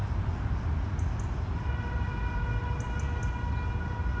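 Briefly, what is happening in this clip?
Steady low outdoor rumble with a few short high chirps.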